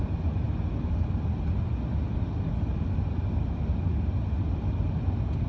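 Steady low rumble inside the cabin of an Airbus A380-861 climbing out just after takeoff: its four Engine Alliance GP7200 engines at climb power and the rush of air past the fuselage.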